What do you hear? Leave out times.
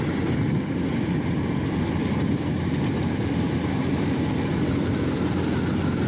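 Kubota rice combine harvester running steadily under load as it cuts rice: its diesel engine together with the clatter of the header and threshing machinery.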